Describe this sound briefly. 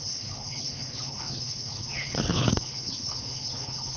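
Steady high-pitched insect chorus.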